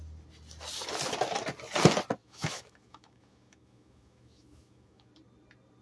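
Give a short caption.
Cardboard box handled in plastic-gloved hands, being lifted and turned over.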